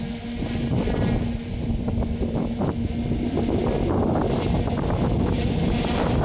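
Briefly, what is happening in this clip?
Large multirotor drone hovering, its electric motors and propellers giving a steady two-pitched hum. Gusts of wind buffet the microphone and are louder than the hum at times.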